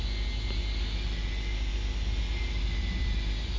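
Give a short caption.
Steady low hum with a faint hiss under it: background noise on the recording while nobody speaks.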